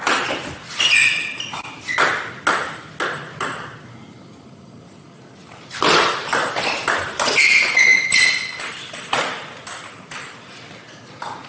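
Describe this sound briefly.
Table tennis rallies: the plastic ball clicking in quick strings off the paddles and the table. There are four rallies.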